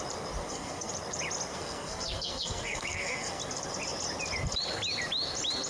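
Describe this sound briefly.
Wild birds calling in the bush: scattered chirps and quick falling whistles.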